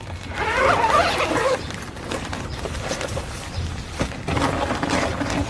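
Fabric tent carry bag rustling and scraping as it is handled and dragged across a bed platform, in two spells: about half a second in, and again from about four and a half seconds in.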